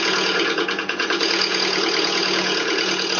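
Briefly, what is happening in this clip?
A wood lathe spinning an oak workpiece, with the steady hiss and rasp of a hand-held turning tool cutting the wood over the motor's hum.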